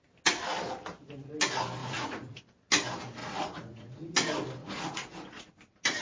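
Metal spatula scraping and clanking around an aluminium kadai while stirring thick chicken masala gravy: regular strokes about every second and a half, each starting with a sharp clank against the pan and trailing off in a scrape.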